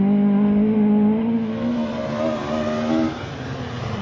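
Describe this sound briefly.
Rear-wheel-drive rally cars driven hard on a stage, their engines revving up and down as the pitch repeatedly climbs and drops through gear changes and corners.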